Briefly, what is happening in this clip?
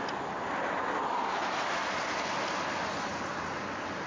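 A convoy of farm tractors drives past one after another, with steady diesel engine drone and tyre noise on the road.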